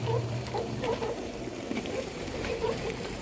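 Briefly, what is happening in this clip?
TT-scale model steam locomotive hauling freight wagons along the layout track: a steady low hum from the running train, with many small irregular clicks of the wheels over the rail joints.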